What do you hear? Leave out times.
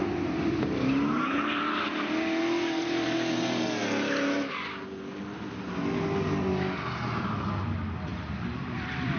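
Drift cars sliding through a corner, engines revving hard with the pitch repeatedly climbing and dropping as the throttle is worked, over squealing, spinning tyres. The sound dips briefly near the three-quarter mark as one car gives way to the next.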